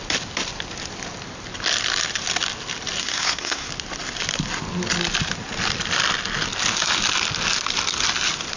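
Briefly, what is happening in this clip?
Dry, charred husks of fire-roasted corn crinkling and crackling as they are pulled and peeled back from the ears, in spells of crisp rustling with sharp ticks.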